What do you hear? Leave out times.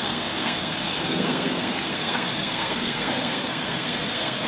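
Boondi (drops of gram-flour batter) deep-frying in hot oil in a cast iron kadhai, a steady sizzle as fresh batter falls through a slotted ladle into the oil.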